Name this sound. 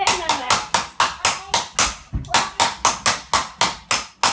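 clapping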